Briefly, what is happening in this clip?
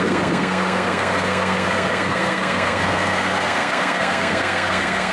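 Kubota DC70 rice combine harvester running steadily under load while harvesting: a diesel engine hum with the clatter and rush of the cutter and threshing mechanism.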